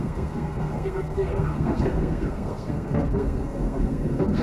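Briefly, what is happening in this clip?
Electric local train running along the line, heard inside the carriage: a steady running hum with wheel-on-rail noise.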